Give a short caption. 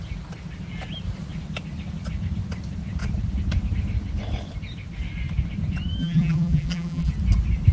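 Birds chirping in short calls, some gliding up and down in pitch, over scattered sharp clicks and a low rumble.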